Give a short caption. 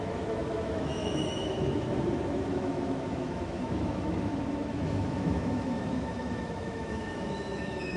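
A Singapore MRT train on the North-South Line slowing down.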